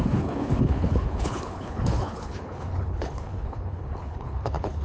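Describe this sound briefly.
Light, irregular footsteps on gravel with a low wind rumble on the microphone.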